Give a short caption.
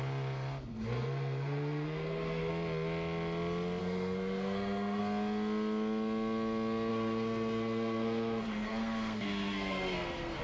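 Offroad race car's engine heard from inside the cabin.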